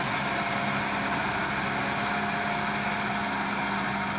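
Kubota MU5501 tractor's four-cylinder diesel running steadily under load while driving a Shaktiman rotary tiller through soil, getting slightly quieter as the tractor pulls away.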